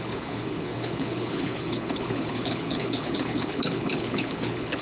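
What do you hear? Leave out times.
Wire whisk beating a thin flour-and-beer batter in a glass bowl: a steady, rapid ticking of the wires against the glass over the sloshing of the batter.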